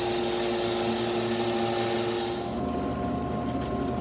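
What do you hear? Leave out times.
A benchtop power saw running and cutting a small piece of wood.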